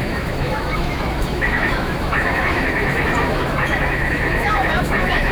Taipei Main Station, Taiwan - soundwalk
Convert other routes at the station, Sony PCM D50 + Soundman OKM II